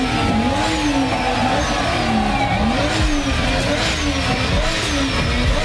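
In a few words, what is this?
car engine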